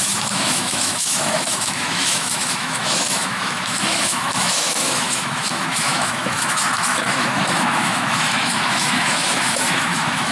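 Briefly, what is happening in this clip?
Young cattle milling close together, their hooves shuffling and stepping on grassy ground, with a few sharp clicks and knocks scattered through.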